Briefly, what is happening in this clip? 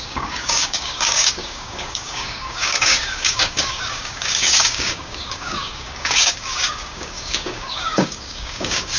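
Bricklaying work at a concrete-block wall: irregular taps, knocks and scrapes of hand tools and a spirit level against the blocks, some sharp and loud.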